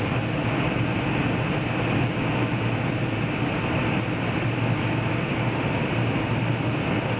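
Steady cabin noise inside an airliner descending to land: an even rush of engine and airflow noise with a low hum beneath it.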